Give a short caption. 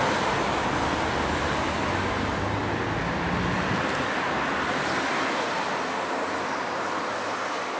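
Road traffic: a steady stream of cars and lorries passing, engines and tyre noise.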